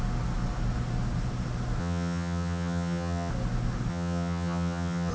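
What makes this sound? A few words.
hum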